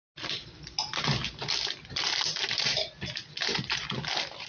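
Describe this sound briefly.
A quick, irregular run of clicks, taps and rustles: small objects and paper being handled.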